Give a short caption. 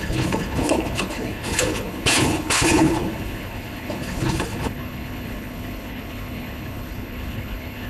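Automatic wire cut, strip and tinning machine cycling.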